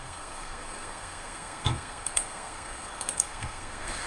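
A few scattered clicks and taps from a computer keyboard and mouse.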